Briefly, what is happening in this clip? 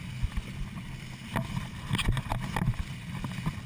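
Mountain bike descending a forest trail covered in dry leaves: a steady rushing noise of rolling and wind, broken by many sharp knocks and rattles as the bike hits bumps.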